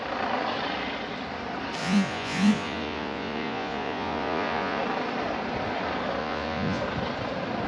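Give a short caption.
Street noise of a protest with distant voices and shouts throughout.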